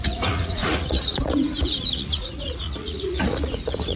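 A bin of baby chicks peeping: many short, high, falling chirps overlapping continuously, with a few knocks about one and a half seconds in and again near three and a half seconds.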